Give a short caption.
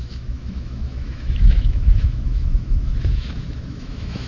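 Wind buffeting the microphone, a gusty low rumble, with faint soft rustles of a T-shirt being smoothed flat by gloved hands.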